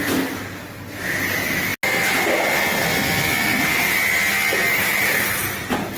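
A trowel scraping as it spreads tile adhesive over a board wall, then a small power tool's motor starts a steady high whine about a second in and runs on.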